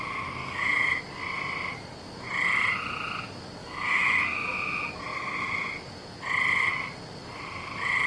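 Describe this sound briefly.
A chorus of frogs croaking.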